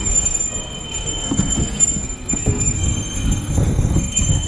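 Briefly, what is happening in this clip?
Mountain bike riding down a dirt singletrack: tyres rumbling over the dirt while the chain and frame rattle and knock over the bumps, with wind on the microphone. A thin steady high whine runs underneath.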